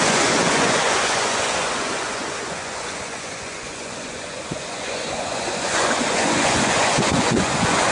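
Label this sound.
ocean surf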